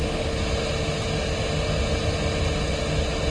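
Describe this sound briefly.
Steady background hum and hiss with a faint constant tone, unchanging throughout.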